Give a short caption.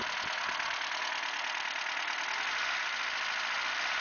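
Lada 21061's 1600 cc carburetted four-cylinder engine idling steadily.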